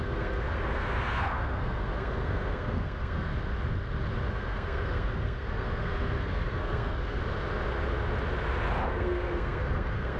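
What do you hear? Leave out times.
Kugoo G-Booster electric scooter riding along: a steady rush of wind and tyre noise, with a thin motor whine that slides up and down in pitch as the speed changes, played back at double speed.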